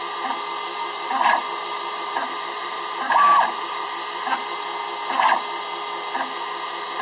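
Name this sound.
stepper motor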